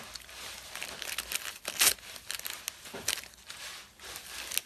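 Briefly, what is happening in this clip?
A dog tearing and crumpling gift wrapping paper with its teeth and paws: irregular crinkling and ripping, with a few sharper rips now and then.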